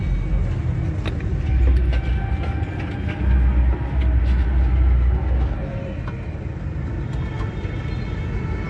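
Low rumble of a motor vehicle running close by, swelling briefly about two seconds in and again for about two seconds from the middle, with scattered light metallic clicks of a disc-brake caliper and pads being handled.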